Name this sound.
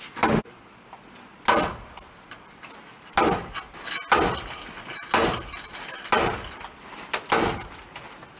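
mallet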